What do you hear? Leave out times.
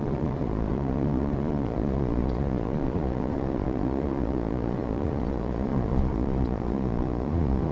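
Car driving at steady city speed, heard from inside the cabin: a steady low rumble of road and engine noise, with a couple of faint clicks.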